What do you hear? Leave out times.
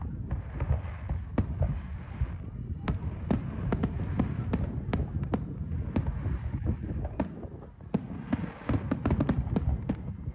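Aerial firework shells bursting in quick succession: a rapid, irregular string of sharp bangs over a continuous low rumble.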